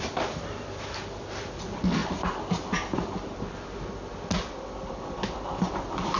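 Handling noise: scattered light taps and clicks, a few close together about two seconds in and one sharp click about four and a half seconds in.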